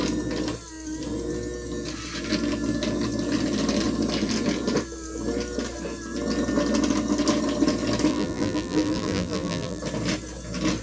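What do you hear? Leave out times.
Daiso robot vacuum running: a steady mechanical whir of its small motors.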